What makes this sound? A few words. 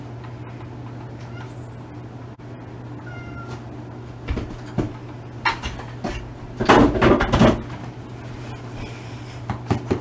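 cat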